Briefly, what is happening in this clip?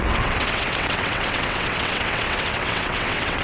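Steady rushing noise of wind and sea on a ship under way.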